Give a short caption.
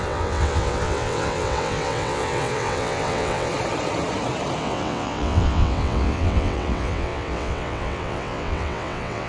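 Small mountain stream cascading over rocks, a steady rush of water, with wind buffeting the microphone in low gusts now and then.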